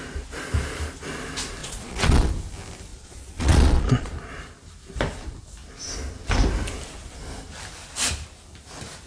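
A door being handled: about five dull thumps and knocks as it is pushed and moved, the loudest two to four seconds in.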